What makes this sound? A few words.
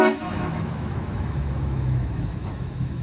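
truck horn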